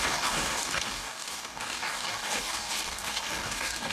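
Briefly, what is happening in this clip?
Wooden spoon stirring thick red beans in a stainless steel pot as their water simmers down: a dense wet bubbling and crackling.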